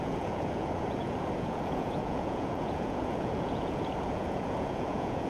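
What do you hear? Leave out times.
Steady rush of flowing river water, an even, unbroken noise.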